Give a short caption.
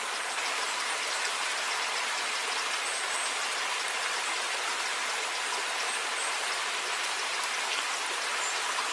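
Small forest stream running over stones, a steady water rush, with faint high chirps now and then.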